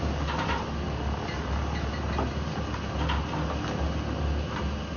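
A concrete mixer running with a steady low drone that pulses slowly, over scattered clinks and knocks of construction work, about one every second.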